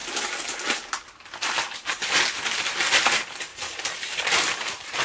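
Plastic bag crinkling and rustling as it is pulled out and handled, in a run of irregular crackles.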